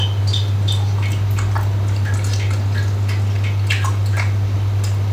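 Close-up wet chewing and lip-smacking of a mouthful of fish meatballs and rice, short clicks and squelches scattered all through, over a steady low hum.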